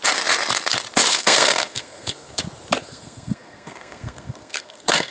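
High-current DC arcing from four lead-acid batteries in series, shorted through a computer motherboard: loud crackling and popping bursts for the first two seconds, then scattered crackles and pops, with another sharp burst about five seconds in.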